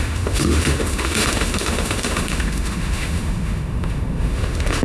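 Handling and rummaging through an old metal-framed handbag: a few sharp clicks and knocks with soft rustling in between, the loudest knock near the end.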